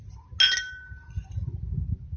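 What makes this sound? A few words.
spoon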